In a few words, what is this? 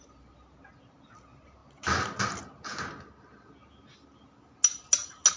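hammer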